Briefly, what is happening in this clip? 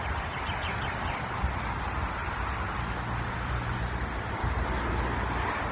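Wind buffeting a phone's microphone outdoors: a steady rushing noise with an uneven low rumble.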